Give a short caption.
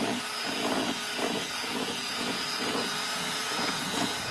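Black+Decker electric hand mixer running steadily with a thin high whine, its beaters churning through cooked pot roast in a metal pot to shred it.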